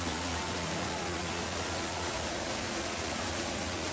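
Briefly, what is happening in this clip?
The HSBC Rain Vortex indoor waterfall pouring down in a steady, loud rush of falling water.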